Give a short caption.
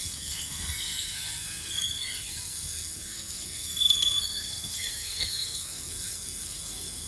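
Outdoor forest ambience.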